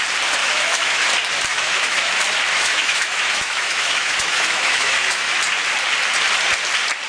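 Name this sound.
applause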